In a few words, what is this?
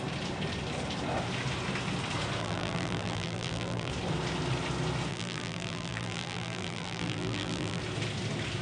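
rain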